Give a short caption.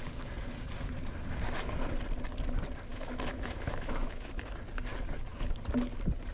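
Mountain bike rolling along a dirt single-track: steady wind rumble on the microphone and tyre noise on dirt, with frequent rattles and knocks as the bike jolts over bumps.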